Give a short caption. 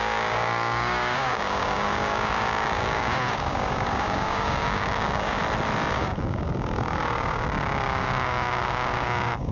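Yamaha Raptor 700R quad's engine running under way and revving up several times, with a loud vibration buzz from the GoPro swivel mount's locking tab shaking against the mount. The buzz is loud enough to cover the normal sound of the engine, and the owner is almost positive that the free-moving tab is the cause.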